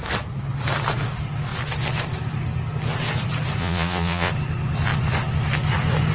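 Class 68 diesel locomotive approaching as a light engine, its low engine drone growing steadily louder. Rubbing and clicking noises close to the microphone throughout.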